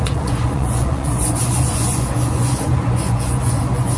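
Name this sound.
cotton pad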